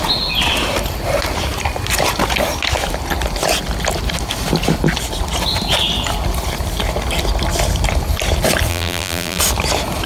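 Mudhol Hound puppies eating dry kibble from a steel bowl: irregular crunching and clicking of kibble and teeth against the metal, with snuffling.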